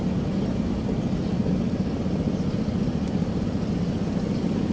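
Steady city road traffic: car engines idling and running, with a low hum that holds throughout.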